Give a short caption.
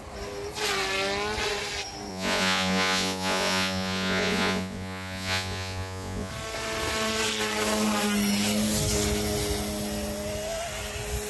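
Goosky S1 micro RC helicopter in flight: a steady, insect-like buzzing whine from its motors and rotors that rises and falls in pitch as the throttle changes.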